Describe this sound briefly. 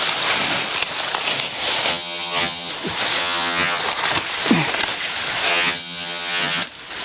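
Dense crackling, rustling noise.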